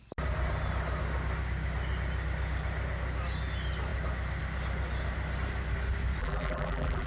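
Outdoor ambience: a steady low rumble of wind on the microphone, with a few short bird chirps over it. Stronger wind gusts buffet the microphone near the end.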